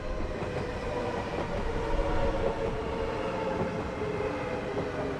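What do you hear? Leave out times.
SL X60B electric commuter train approaching, its traction motors whining in several tones that drift slowly lower over the rumble of the train.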